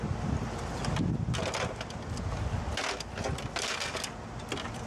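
Hard plastic clicking and clattering from an HP inkjet printer's casing and parts as they are pried and lifted apart by hand, coming in a few quick clusters over a low wind rumble on the microphone.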